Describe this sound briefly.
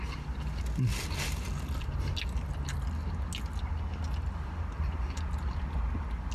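A man chewing a mouthful of fast-food cheeseburger slider.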